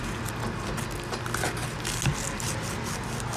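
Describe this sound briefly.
A large knife sawing through a rack of barbecued ribs on a wooden cutting board, held steady with a meat fork.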